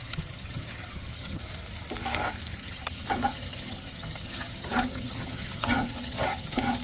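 Chopped garlic sizzling in melted butter in a cast-iron skillet. From about two seconds in, a wooden spatula stirs it in short strokes across the pan.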